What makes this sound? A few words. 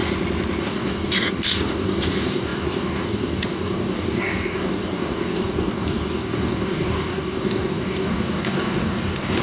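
cooking utensils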